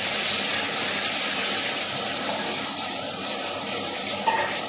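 Okoy (shrimp and vegetable fritters) deep-frying in a pan of hot oil: a steady sizzling hiss.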